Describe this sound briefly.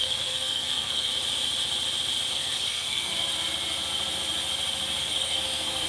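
Sawmill band saw running steadily while cutting rain tree timber, with a constant high-pitched whine over the drive's hum.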